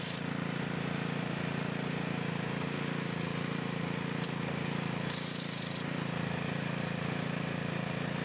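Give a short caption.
Small gasoline engine of a recreational gold dredge running steadily, driving its pump and breathing-air compressor.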